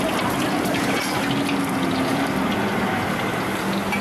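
Food frying in a wok over a gas burner: a steady sizzling hiss.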